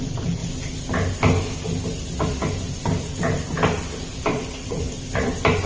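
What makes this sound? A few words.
mortar and pestle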